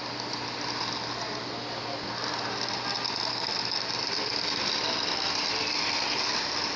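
Small battery-powered RC Thunder Tumbler stunt car driving over pavement: a whirring electric motor with its plastic wheels and body rattling. It gets louder from about three seconds in and eases off near the end.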